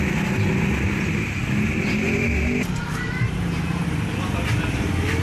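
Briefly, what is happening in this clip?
Street traffic: a small motor-vehicle engine runs loud and close.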